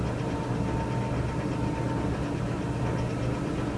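Somfy tubular motor in a roller shade running steadily as it lowers the shade, a steady low hum with a faint high whine.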